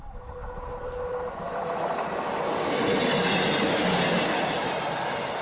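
Electric commuter train passing, its noise building to its loudest about halfway through and then slowly easing off.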